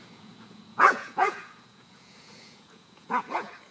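Bouvier des Flandres barking in play, two short barks about a second in and two more near the end.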